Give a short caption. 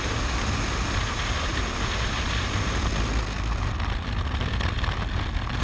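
Freefall wind rushing over the camera microphone: a loud, steady roar with a deep rumble underneath.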